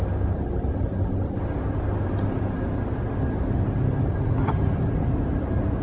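Steady low rumble of outdoor background noise, with one faint click about four and a half seconds in.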